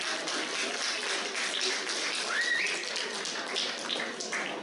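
Spectators clapping sparsely and irregularly over a steady hum of crowd noise, with a short rising tone about two seconds in.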